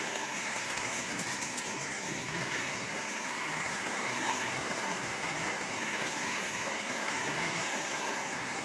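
A freight train of open steel wagons rolling past, making a steady, unbroken noise of steel wheels running on the rails.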